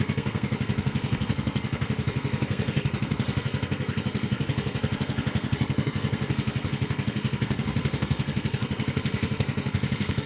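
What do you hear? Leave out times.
A small engine running steadily, with a few sharp clicks over it.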